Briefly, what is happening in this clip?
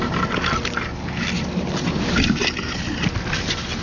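Leaves and twigs rustling and crackling as a climber pushes through dense tree foliage, brushing against the helmet camera.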